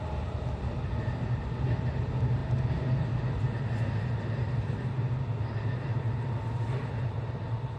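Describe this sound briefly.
E235-1000 series electric commuter train running on the line, heard from the front of the car: steady rail and running noise with motor whine.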